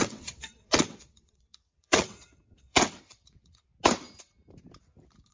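Shotgun fired five times in fairly quick succession, roughly a second apart, each shot sharp with a short ringing tail.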